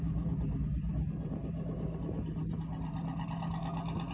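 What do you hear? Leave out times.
1973 Buick Century's 350 V8 running at a steady idle, heard from outside the car.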